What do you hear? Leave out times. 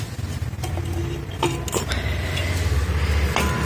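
A few faint clicks and knocks of metal motorcycle brake parts being handled, over a low steady hum.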